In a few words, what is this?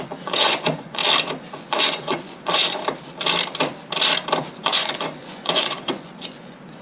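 ratchet wrench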